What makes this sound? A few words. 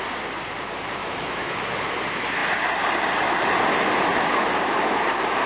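waves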